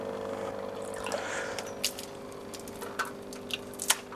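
Water dripping and splashing in short scattered drops as wet clumps of filamentous algae and floating plants are lifted out of an aquarium by hand, over a steady low hum.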